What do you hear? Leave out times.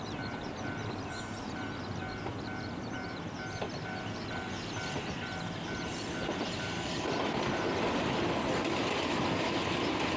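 Ohmi Railway electric train (set 822F) approaching and running past.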